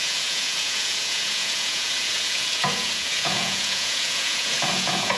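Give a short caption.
Thick-sliced bacon sizzling in a hot skillet, a steady frying hiss.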